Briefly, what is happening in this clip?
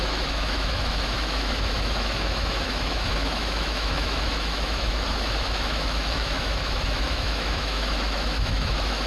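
Steady background noise: an even hiss with a low hum underneath, unchanging throughout and with no distinct events.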